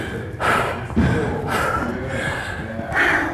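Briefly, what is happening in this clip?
A woman breathing hard from exertion during spider plank reps.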